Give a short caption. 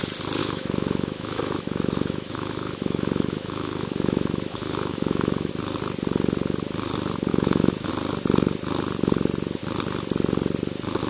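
Domestic cat purring close up, a deep rumble that swells and fades in a steady rhythm.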